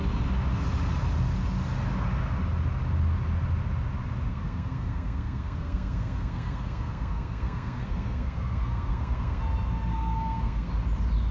In this audio you will hear many sounds such as the sounds of birds, passing trucks, passing cars, motorcycles and wind.